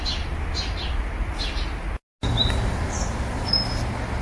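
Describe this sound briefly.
Small birds chirping.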